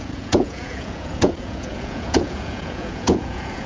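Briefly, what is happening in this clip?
A heavy curved fish-cutting knife chopping through a fish's head and bone into a wooden board.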